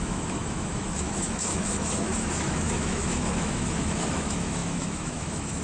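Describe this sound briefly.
Steady rumble of street traffic with a low hum, and a few faint crunches of a knife cutting through toasted sandwich bread.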